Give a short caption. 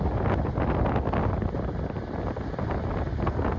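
Wind buffeting the microphone in a steady, rough rush, with a distant John Deere 8RX tractor pulling a planter running faintly beneath it.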